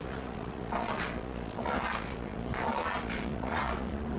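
Chopped parsley being scraped off a plastic cutting board into a saucepan: about five short rasping scrapes of a utensil across the board, roughly one a second.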